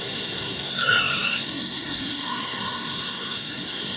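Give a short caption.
Outdoor natural ambience: a steady high drone with short, high chirping animal calls scattered through it, most of them falling slightly in pitch.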